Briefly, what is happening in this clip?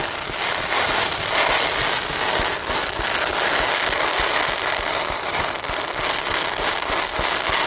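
Fireworks.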